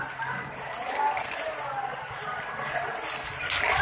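Clear plastic glove crinkling and rustling as a hand moves inside it, quiet crackles under a low hum.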